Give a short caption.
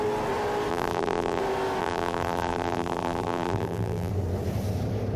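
Loud car engine running hard at high revs, its pitch easing slightly downward.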